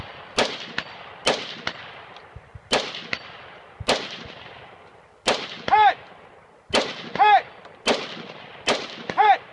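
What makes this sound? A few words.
rifle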